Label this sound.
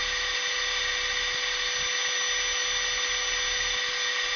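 motor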